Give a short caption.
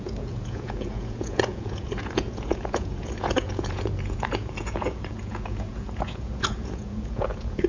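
Close-miked chewing of a sushi roll: a steady run of small, irregular mouth clicks at a fairly low level.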